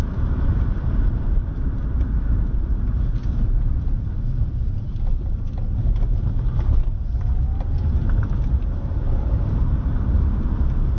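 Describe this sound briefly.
Car driving along, with its engine and the rumble of tyres on the road heard from inside the cabin; a loud, steady, low drone.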